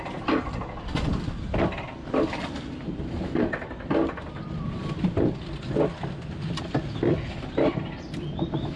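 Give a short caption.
Alpine coaster sled running along its steel rail track.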